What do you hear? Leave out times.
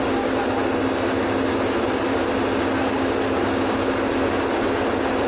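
Steady engine and road noise inside a bus cruising at highway speed, with a constant low drone.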